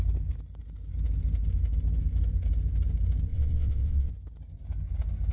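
1974 Chevrolet Corvette's V8, stroked to 383, idling smoothly, heard at the exhaust tips as a steady, deep exhaust note. It dips briefly in level twice.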